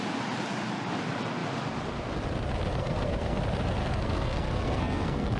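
F-35B fighter's jet engine noise as it leaves a carrier's ski-jump ramp: a steady noise without any clear tone. About one and a half seconds in, a deep low rumble joins it.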